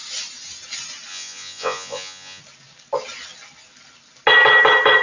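Onions, garlic and fresh bay leaves sizzling as they braise in a stainless steel frying pan, with a spoon scraping and tapping against the pan a few times as they are stirred. Near the end comes a brief, loud, ringing metallic clatter.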